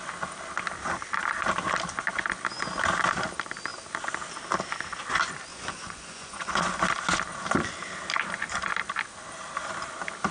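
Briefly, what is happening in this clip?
Scattered light clicks, taps and rustles in irregular clusters.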